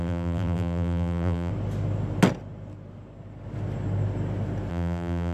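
Steady low machine hum with a few steady tones, broken a little before halfway through by one sharp, loud click; the hum drops away for about a second after the click, then returns.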